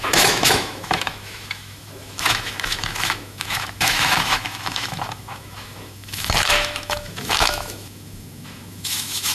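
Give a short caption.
Zucchini knocking down onto a bamboo cutting board.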